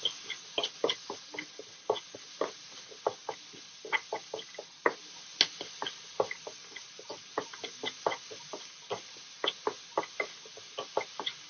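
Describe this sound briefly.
Carrot and zucchini strips sizzling in a frying pan, with a fork clicking and scraping against the pan as they are stirred.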